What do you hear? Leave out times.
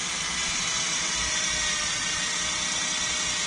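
Electric hand drill, first given a few short trigger bursts.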